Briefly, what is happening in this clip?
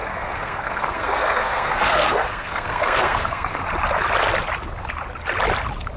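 Shallow rocky stream rushing and splashing over stones, in irregular surges.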